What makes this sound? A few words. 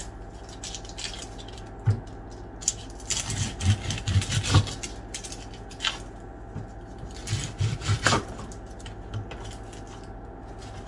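onion peeling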